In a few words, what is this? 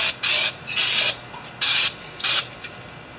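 spray can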